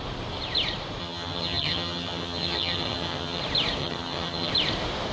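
Accessible pedestrian crossing signal chirping: a short double chirp, each falling quickly in pitch, repeated exactly once a second and starting about a second in, over a steady low street rumble.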